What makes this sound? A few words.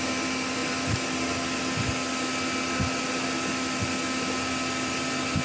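machine hum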